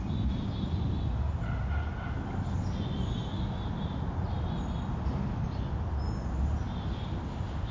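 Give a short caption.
Wild turkeys calling: a few gobbles from the toms.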